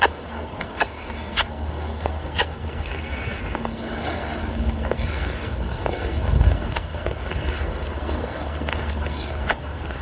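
A young horse walking under saddle on sand footing: soft hoof steps and tack over a low rumble, with about six sharp, irregularly spaced clicks and one dull thump about two-thirds of the way through.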